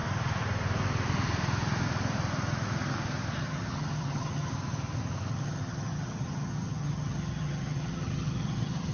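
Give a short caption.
Road traffic.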